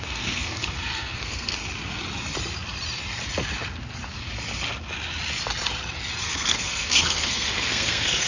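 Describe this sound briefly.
Axial Capra RC rock crawler's small electric motor and drivetrain whirring as its tires scrape and grip their way over logs and wooden boards.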